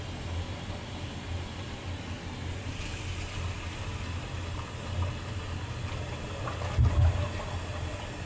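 Steady kitchen hiss over a constant low hum, with a dull knock about six and a half seconds in.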